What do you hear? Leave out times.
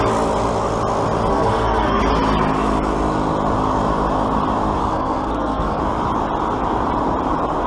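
Road traffic heard from a moving bicycle: a steady low rush and rumble.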